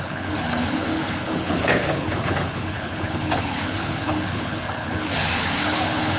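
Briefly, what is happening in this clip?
Diesel engine of a Cat knuckleboom log loader running under load as it works its boom, the engine note stepping up and down.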